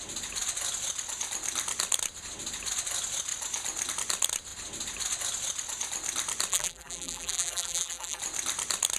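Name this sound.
clicking loop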